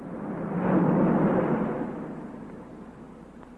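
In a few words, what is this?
telephone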